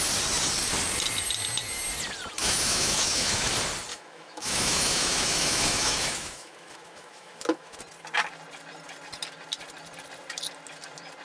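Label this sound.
power drill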